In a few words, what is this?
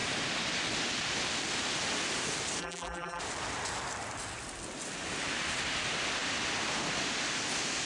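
ocean waves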